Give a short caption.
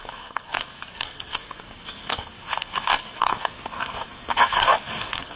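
Close-up scuffling and sharp clicks, irregular.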